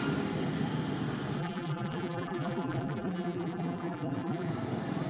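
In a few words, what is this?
vehicle engine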